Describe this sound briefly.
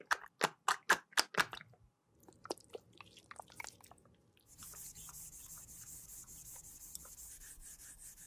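Close-up handling sounds in an aluminium tray: a quick run of sharp taps and clicks.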